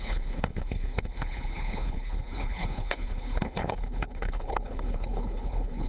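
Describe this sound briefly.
Wind rush and low rumble on a handlebar-mounted GoPro as a mountain bike rolls fast over a dirt trail, with constant small rattles and knocks from the bike over rough ground.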